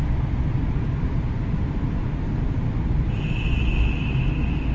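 Steady low rumble of tyre and engine noise inside the cabin of a Tata Tiago hatchback driving through a road tunnel. A steady high tone joins about three seconds in and lasts about two seconds.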